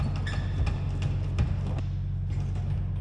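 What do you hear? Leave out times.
Handling noise from hanging a mini-split indoor unit.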